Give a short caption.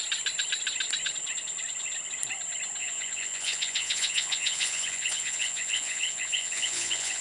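Insects calling: rapid, evenly pulsed chirping trills over a steady high-pitched whine.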